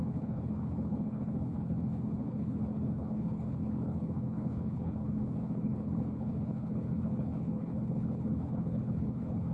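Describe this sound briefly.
Steady interior running noise of a GWR Class 165 diesel multiple unit under way, heard from inside the passenger saloon: a low, even drone from the underfloor diesel engine and the running gear on the track.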